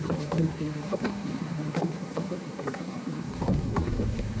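Sound on a small fishing boat: a steady low hum with light wind and water noise, and scattered small clicks and taps from handling a spinning rod and reel.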